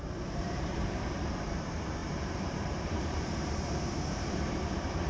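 Blower of a Trane fan-powered terminal box running: a steady rush of moving air over a low hum, swelling in at the start and then holding.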